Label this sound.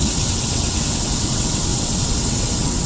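insects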